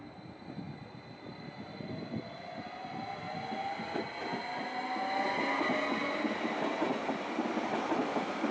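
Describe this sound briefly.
SBB Re 460 electric locomotive and its coaches passing at speed: a loud rush of wheels on rails.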